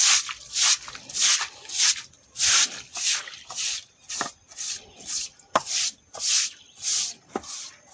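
Broom sweeping a packed-dirt floor: brisk scraping strokes, about two a second, with a few sharp clicks among them.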